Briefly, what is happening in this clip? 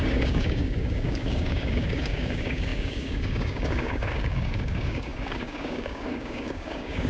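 Heavy wind rumble on the microphone, with the rattle and rolling noise of a mountain bike on a rough track.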